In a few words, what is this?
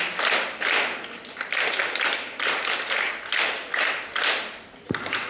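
applause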